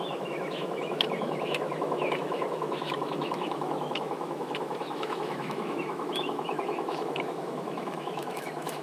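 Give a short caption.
Small crackles and crunches as the charred, armoured skin of a grilled pleco (Hypostomus punctatus) is pressed and broken open by hand, over a steady rough drone in the background, with faint bird chirps.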